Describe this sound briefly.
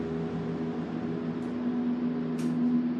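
Elevator car running with a steady low hum as it travels up its shaft.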